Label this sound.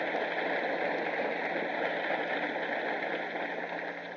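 audience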